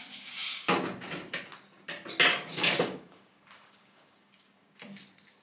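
Turning cut on a large aluminium tube in a Colchester 1800 metal lathe, with a burst of loud metallic clattering and rattling from about a second in to three seconds in. It then drops to a faint running noise, with one short rattle near the end.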